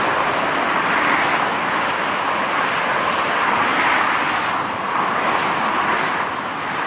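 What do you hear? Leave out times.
Aircraft landing in strong crosswind: a steady rush of engine noise mixed with wind buffeting the microphone.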